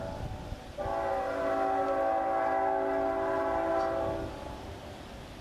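Air horn of a CN GE ET44AC Tier 4 locomotive on an approaching freight, sounding for a grade crossing: a chord blast ending about half a second in, then a long blast of about three and a half seconds.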